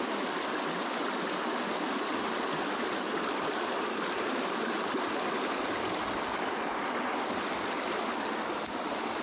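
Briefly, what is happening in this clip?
Shallow, rocky mountain stream rushing over stones and riffles in a steady, even wash of water.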